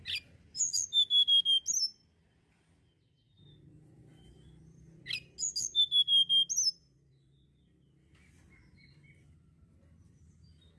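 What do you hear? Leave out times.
Tledekan gunung, a blue-and-orange flycatcher, singing in short phrases of quick, high whistled notes.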